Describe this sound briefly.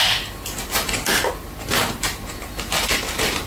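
A sheet of graph paper rustling and crackling in the hands as a broom straw is pushed through holes pierced in it, in light, irregular scrapes and clicks.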